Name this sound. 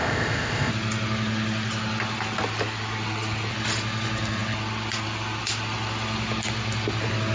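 cordless drill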